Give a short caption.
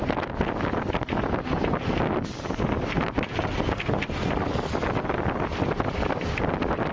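Wind rushing over the microphone, mixed with the steady running noise of the vehicle it rides in, at a loud and even level.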